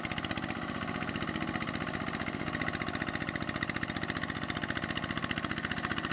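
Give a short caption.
Single-cylinder diesel engine of a two-wheel walking tractor running steadily under load as it hauls a loaded trailer through deep mud.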